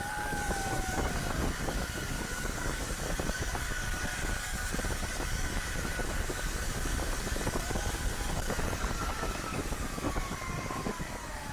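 Rush of wind on the microphone with the whine of a zipline trolley's pulleys running along the steel cable. The whine holds steady, then falls in pitch while the rush dies down over the last few seconds as the riders slow to a stop.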